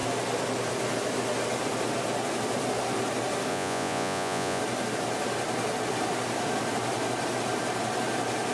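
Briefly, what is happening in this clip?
Mini rice mill running steadily: a continuous mechanical hum and whir with a few steady tones.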